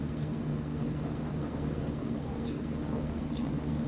definitely a panting super hot puppy crashed in the shade also...
zoomh4npro